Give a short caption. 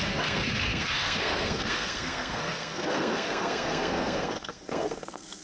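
Skis hissing and scraping over snow at speed, with wind rushing on the microphone.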